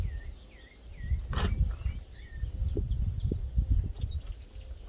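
Birds chirping in short, repeated curved calls over a steady low rumble, with a few sharp knocks as a car wheel is worked off its hub.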